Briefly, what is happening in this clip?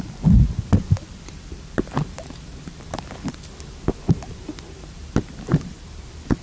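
Close-miked handling of a small glass dropper bottle: irregular clicks, taps and low thumps as the cap is worked and the glass dropper is drawn out.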